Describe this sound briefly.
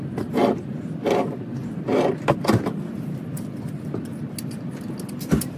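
Metal wrenches clinking and knocking against a brass pipe fitting as it is worked on.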